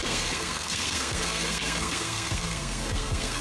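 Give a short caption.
Tomato paste and sliced onions sizzling as they stir-fry in a stainless steel pot, with a slotted metal spoon scraping and clicking against the pot as it is stirred.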